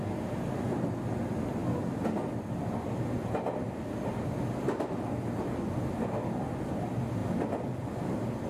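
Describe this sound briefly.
Meitetsu 1200 series electric train running between stations, heard on board.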